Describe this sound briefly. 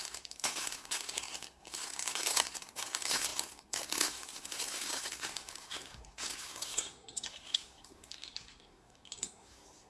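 Thin clear plastic bag crinkling in bursts as it is handled and opened.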